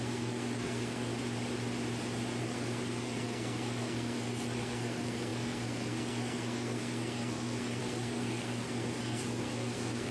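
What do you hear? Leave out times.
Steady electrical hum with a fan-like hiss, unchanging throughout.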